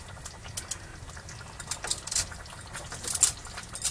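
Spaghetti sauce bubbling in a pan on a gas stove, with irregular clicks and scrapes of a utensil stirring stiff, uncooked spaghetti noodles down into it.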